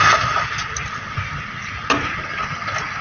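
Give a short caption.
Excavator diesel engine running steadily, with three sharp knocks spread through.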